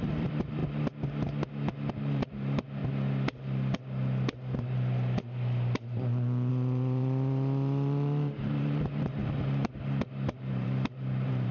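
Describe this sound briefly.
Renault Clio Sport 172's 2.0-litre four-cylinder heard right at the tailpipe of its decatted, unsilenced KTEC exhaust: the engine note rises on several pulls, and between them the exhaust crackles and pops in rapid runs on the overrun. Loud.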